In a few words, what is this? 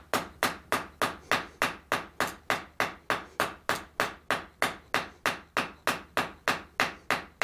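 hammer on anvil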